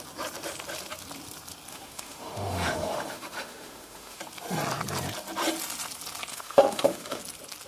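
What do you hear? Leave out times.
Eggs frying in a cast-iron griddle pan: a steady sizzle with frequent sharp pops and crackles of spattering fat.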